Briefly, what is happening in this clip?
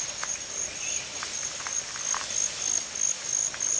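A high-pitched insect chirping.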